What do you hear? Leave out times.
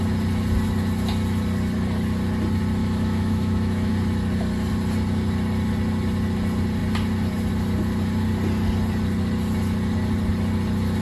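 A steady low mechanical hum, even in level throughout, like a running motor or appliance, with a few faint clicks.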